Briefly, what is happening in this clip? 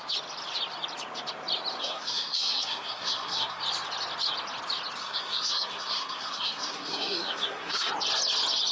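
A flock of Eurasian tree sparrows chirping.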